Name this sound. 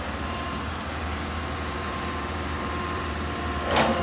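road roller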